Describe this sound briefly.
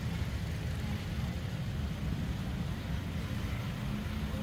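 Traffic noise in a street jam: a steady low rumble of idling vans, cars and motorbikes, with crowd voices mixed in.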